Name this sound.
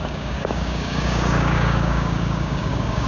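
motor vehicle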